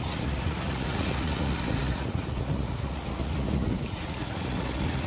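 Wind buffeting the microphone of a moving motorcycle, a steady low rumble of wind and riding noise. It cuts off abruptly just before the end.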